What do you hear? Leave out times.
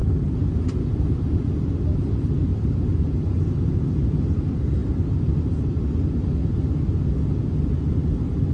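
Steady low rumble of engine and airflow noise inside the passenger cabin of an Airbus A319-100 airliner in flight on approach.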